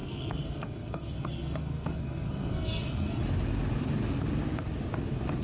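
Cleaver chopping roast pork on a chopping block: sharp knocks about three a second, pausing for about two seconds midway, then resuming. A steady low traffic rumble runs underneath and swells in the pause.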